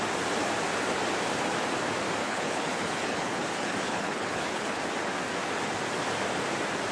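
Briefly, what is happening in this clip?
Steady rush of sea surf, an even noise with no rhythm or tones.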